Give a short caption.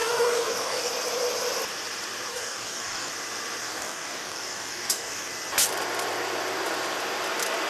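Construction machinery engine running steadily, heard in several cut segments with sudden changes in level, with a few sharp knocks.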